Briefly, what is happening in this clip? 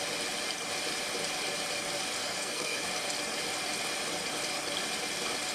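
Kuppet twin-tub portable washer's wash tub agitating a load of towels and a rug in water: a steady motor hum with churning water.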